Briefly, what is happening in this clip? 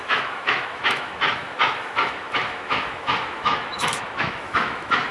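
Norfolk & Western 611, a J-class 4-8-4 steam locomotive, working hard as it starts away.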